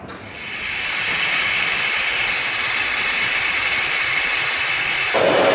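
Electric heat gun blowing hot air onto heat-shrink tubing over a soldered wire splice, sealing the joint. The steady hiss of air starts about half a second in, then turns lower and less hissy about five seconds in.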